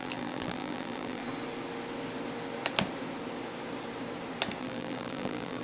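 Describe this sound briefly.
Steady hum of kitchen appliances, with occasional light clicks and taps from handling utensils and toppings.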